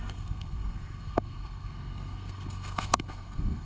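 Low, steady rumble of wind on a helmet-mounted action camera's microphone, with faint distant voices and one sharp click about three seconds in.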